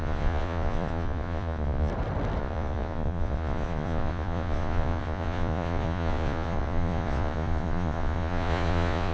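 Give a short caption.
Steady, rushing wind buffeting on the onboard camera microphone of a model aircraft in flight, a low rumbling noise with no breaks.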